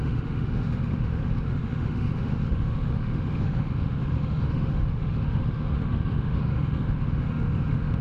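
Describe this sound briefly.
Snowmobile engine running steadily, without changes in speed.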